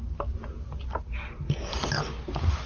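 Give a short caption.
A child sucking konjac bubble tea up a wide straw: wet slurps and small clicks.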